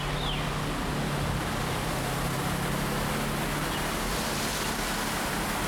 Birds singing, Wind, In the woods
Zoom H2n MS+XY
福建省, Mainland - Taiwan Border, 3 November 2014, 08:15